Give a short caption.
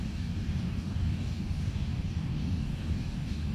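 Union Pacific freight train rolling past at close range.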